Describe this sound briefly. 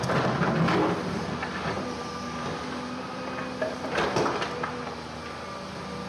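Volvo EC210 hydraulic excavator running steadily under load, with its bucket scraping and knocking through rocky soil in several loud bursts.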